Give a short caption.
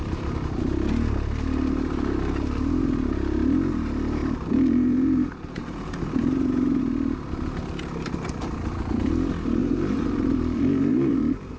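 2019 Beta 300RR Race Edition's two-stroke engine being ridden on trail, the throttle opening and closing constantly, with brief throttle-offs a few times.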